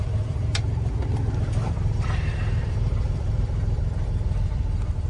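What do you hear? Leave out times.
Car engine idling steadily with a low, even hum, most plausibly the 1963 Corvair Monza Spyder's air-cooled flat-six.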